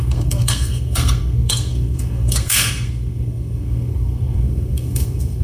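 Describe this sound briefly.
Thin whiteboard tape being handled and pressed onto a slab of polymer clay on a hard worktop: scattered small clicks and taps.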